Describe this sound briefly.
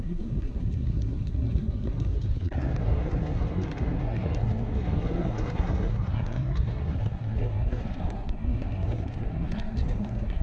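Wind buffeting the microphone of a camera on a downhill bike, over the hiss and crunch of tyres rolling on wet gravel with scattered sharp clicks from stones and the bike rattling.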